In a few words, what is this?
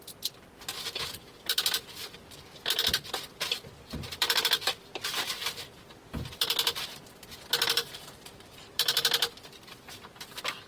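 staple gun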